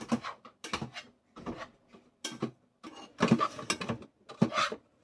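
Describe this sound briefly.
Rice paddle scooping cooked rice out of a Panasonic rice cooker's inner pot: a string of short, irregular scrapes and taps against the pot.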